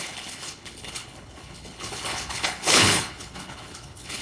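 Rustling and light taps from handling a paper-covered packaging tube, with one louder, brief rush of rustling noise about three seconds in.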